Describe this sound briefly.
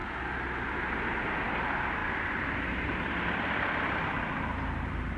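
A vehicle passing.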